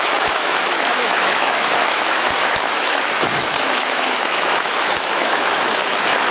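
Audience applauding steadily at the end of a stage dance performance.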